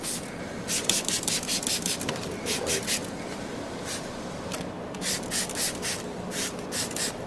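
Paint protection film being worked onto a car's front bumper by hand: a series of short, hissy rubbing strokes in quick clusters.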